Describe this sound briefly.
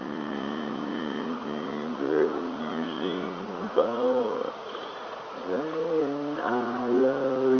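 A person humming a slow tune without words.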